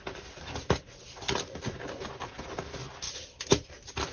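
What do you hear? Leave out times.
Dyed gym chalk blocks crushed and crumbled in bare hands: dry, crunchy crackling broken by many irregular sharp crunches as the blocks break apart and the powder is squeezed.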